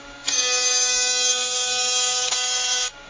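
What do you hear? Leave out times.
AC TIG welding arc from a Miller Dynasty 400 on an aluminum wheel, buzzing steadily at a high pitch.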